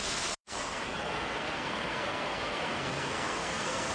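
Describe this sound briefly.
Waterfall rushing steadily, an even hiss of falling water.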